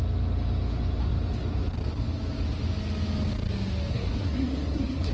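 Alexander Dennis Enviro400 double-decker bus running, heard from inside the lower deck: a steady low engine and drivetrain rumble, its note shifting in pitch about two-thirds of the way through.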